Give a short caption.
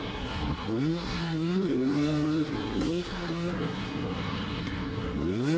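KTM two-stroke enduro dirt bike engine ridden hard, its pitch climbing as it accelerates and dropping sharply again and again as the rider shifts and rolls off the throttle.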